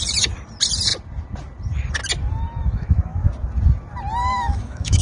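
Infant macaque giving thin, arching coo calls: a faint one about two seconds in and a clearer one near the end, with short scratchy bursts in between.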